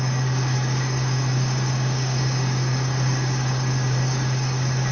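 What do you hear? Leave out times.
Electric powder trickler's vibrating drive buzzing steadily as it feeds powder, with a few faint ticks as kernels of long-grain rifle powder drop into a glass cup.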